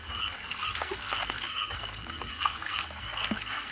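Frogs calling in a flooded field, short croaking calls repeating about twice a second, with a little splashing of hands moving through shallow muddy water.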